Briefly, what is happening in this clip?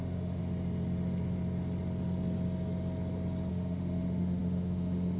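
Manitex 50128 boom truck crane's engine running steadily as heard from inside the operator's cab while the crane swings.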